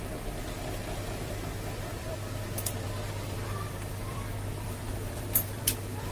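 Small sharp clicks from a disassembled smartphone and metal tweezers being handled on a repair mat: a faint click a little before the middle and two crisp clicks close together near the end, over a steady low hum.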